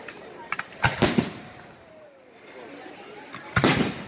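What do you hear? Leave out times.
Aerial firework shells exploding.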